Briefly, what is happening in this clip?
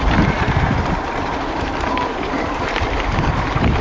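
Wind buffeting the microphone of a bicycle rolling along a dirt track, with tyre crunch and light rattling clicks from the bike.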